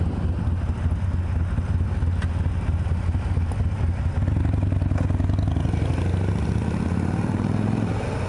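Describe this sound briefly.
Sport-bike engine heard from the rider's seat: it slows with falling pitch.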